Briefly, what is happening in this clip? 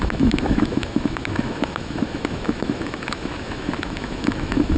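Mountain bike rolling over rough trail: irregular sharp clicks and knocks from the bike rattling, over a low rumble of the tyres on dirt.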